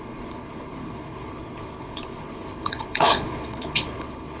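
Sparse faint clicks of computer keys. One louder click comes a little past three seconds in, followed by a quick run of clicks.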